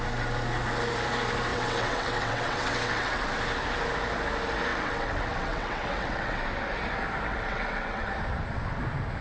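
Ambulance helicopter flying overhead, its engine and rotor giving a steady noise with a few steady tones, getting a little quieter near the end as it moves away.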